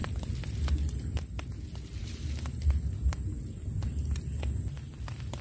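Wind buffeting the microphone in uneven gusts, with scattered sharp ticks of raindrops as rain begins to fall. A steady high-pitched whine runs underneath.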